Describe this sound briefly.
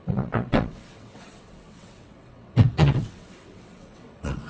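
Irregular knocks and clicks, about a dozen with some in quick clusters, as metal and plastic parts of a queen bee artificial insemination instrument are lifted from a hard plastic carrying case, the case is shut, and the parts are set down and fitted together.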